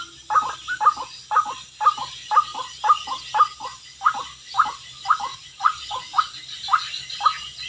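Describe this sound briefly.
White-breasted waterhen call.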